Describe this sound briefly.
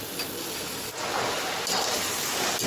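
Peanuts deep-frying in hot oil in a steel kadhai, a steady sizzle.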